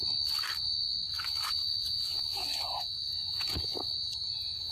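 Steady high-pitched insect drone, with scattered light clicks and rustles of movement in leaf litter.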